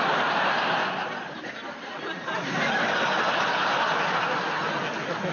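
Studio audience laughing loudly, the laughter easing off a little and then swelling again about two and a half seconds in.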